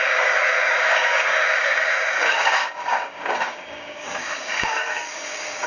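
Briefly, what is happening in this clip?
Steam locomotive sounds.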